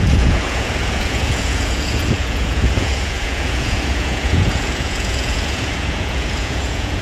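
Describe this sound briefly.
Outdoor city ambience: a steady hum of distant road traffic.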